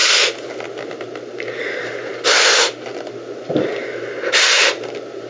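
Three short, even bursts of blown air, about two seconds apart, aimed at a notebook computer's cooling fan to see whether it spins. The fan turns only sluggishly, which may mean a problem. A faint low knock comes between the second and third bursts.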